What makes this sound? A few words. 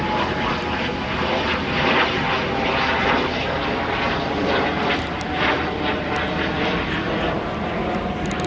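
engine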